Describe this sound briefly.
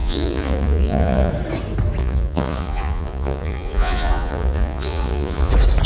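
Family badminton rally: sharp racket hits on the shuttlecock and footfalls on the wooden gym floor, with players' voices calling out, all echoing in the large hall.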